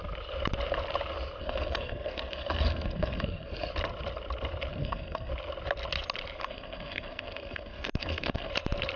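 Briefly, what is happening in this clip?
Mountain bike riding up a rough gravel and rock track, heard from a GoPro on the bike: a steady low rumble of tyres and wind.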